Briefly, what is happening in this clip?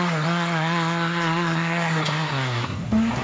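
Engine of an off-road competition 4x4 held at high revs under load, its pitch wavering up and down as the vehicle climbs a steep muddy bank.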